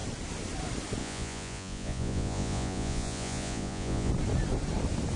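Rough-sea surf breaking and washing up over a sand beach, a dense continuous roar that swells louder about halfway through, with wind buffeting the microphone.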